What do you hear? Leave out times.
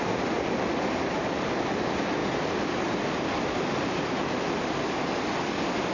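River rapids running high: a steady, loud rush of white water over rocks.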